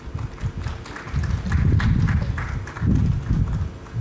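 Footsteps on a stage floor walking to a lectern: an irregular run of dull thumps with light taps, heaviest in the middle and again about three seconds in.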